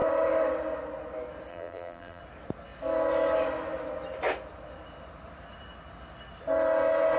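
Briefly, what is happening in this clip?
Freight locomotive air horn sounding a chord in long and short blasts.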